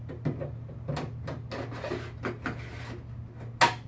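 A Cisco C9300 switch power supply module being pushed into its bay, with small metal knocks and scrapes, then one loud hard snap near the end as it latches in.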